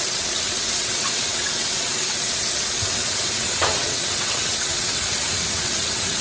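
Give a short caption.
Kitchen faucet running steadily into a sink basin full of leafy greens, with water splashing from hands rinsing the leaves.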